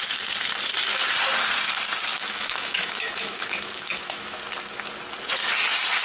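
Hot vegetable oil in a cast-iron skillet sizzling and crackling as salmon patties are laid in to fry. The sizzle flares up at once as the first patty goes in, eases a little, and flares again a little over four and a half seconds in as a second patty is added.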